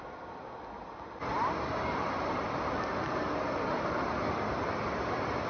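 Steady hubbub of a crowded indoor water park: many voices and moving water blending into one even din, which jumps abruptly louder about a second in.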